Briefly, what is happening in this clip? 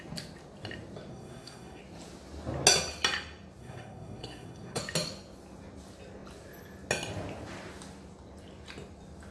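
Metal spoons clinking and scraping on ceramic plates as people eat, in short irregular clicks.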